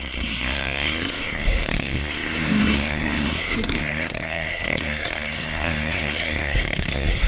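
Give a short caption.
Dirt bike engine revving up and down as it is ridden, with wind noise on the microphone.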